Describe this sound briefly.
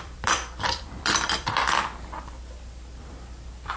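Small plastic Lego pieces clicking and rattling as they are handled and set down on a table.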